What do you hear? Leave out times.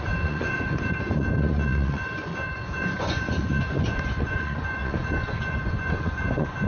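Freight train of boxcars rolling past a grade crossing: steady wheel-and-rail rumble with irregular clacks, under a steady high-pitched ringing of several held tones.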